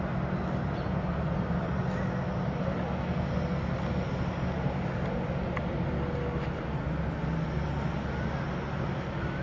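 Fishing-harbour ambience: an engine running with a steady low hum, with faint distant voices over it.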